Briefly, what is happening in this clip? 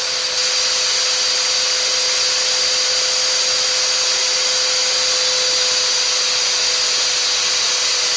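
Trim router serving as the spindle of a homemade CNC router, running at speed while its bit cuts through a plastic sheet.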